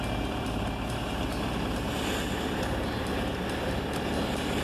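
BMW 320d's 2.0-litre four-cylinder diesel engine idling steadily just after a cold start at about −6.5 °C, with one of its four glow plugs dead, heard from inside the cabin.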